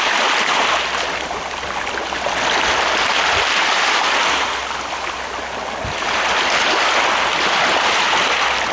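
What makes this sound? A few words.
waves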